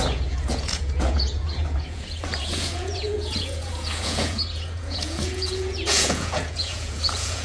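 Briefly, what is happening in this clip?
Small birds chirping over and over, short high calls scattered through the whole stretch, above a steady low hum, with a few sharp knocks.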